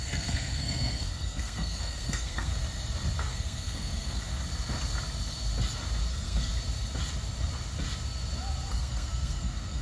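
Ol49-class 2-6-2 steam locomotive moving slowly along the station tracks with its train, giving a steady steam hiss and a few faint clicks from the wheels. Wind rumbles on the microphone throughout.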